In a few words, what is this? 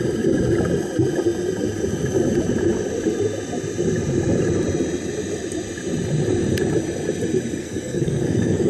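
air bubbles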